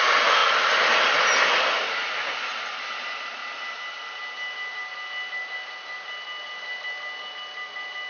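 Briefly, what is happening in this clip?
Dutch level-crossing warning bells ringing steadily while an NS Sprinter Lighttrain electric train passes over the crossing.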